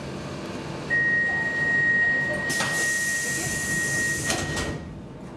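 A steady, high door-closing warning tone sounds on the Stockholm Metro C14 train from about half a second in. While it holds, the car's sliding doors close with a hiss of air and end with a couple of knocks as they shut, near where the tone stops.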